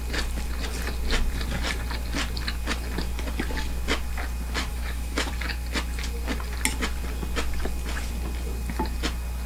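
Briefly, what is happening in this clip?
A person chewing and crunching food in irregular bursts of small crisp clicks, from a meal of raw horse meat with sliced onion and a bowl topped with crisp kakiage tempura. A steady low hum runs underneath.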